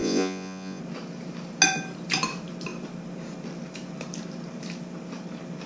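Metal spoons and chopsticks clinking against bowls during a meal of noodle soup: a soft eating sound near the start, then one sharp ringing clink about one and a half seconds in, the loudest sound, followed half a second later by a lighter one and a few small taps.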